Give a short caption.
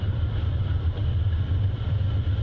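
Amtrak passenger train passing, with a loud steady low rumble from its wheels and GE Genesis diesel locomotives.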